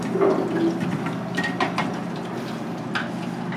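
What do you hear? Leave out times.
Steady sizzle of hot frying oil over a low steady hum.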